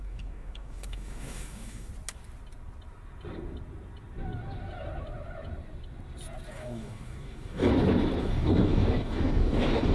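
Road and rain noise inside a moving car on a wet highway, with faint voices in the cabin. About seven and a half seconds in, a sudden loud rushing rumble as a semi-trailer slides past close alongside the car.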